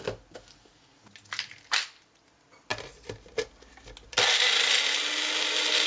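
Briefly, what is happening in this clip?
Personal bullet-style blender being loaded, with knocks, clinks and brief pouring sounds as ingredients go into the plastic cup.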